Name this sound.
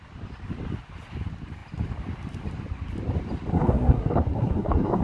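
wind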